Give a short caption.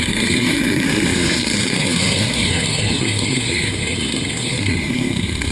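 Several motorcycle engines running at low speed together.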